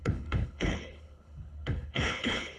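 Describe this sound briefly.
Hammer tapping a new rear differential axle seal into its bore on a Yamaha Grizzly 700 ATV, starting it square by hand without a seal driver.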